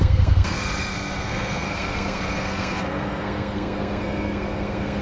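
Honda Pioneer 1000 side-by-side's parallel-twin engine idling steadily, heard close to the front of the machine. A loud low rumble fills the first moment and cuts off under a second in.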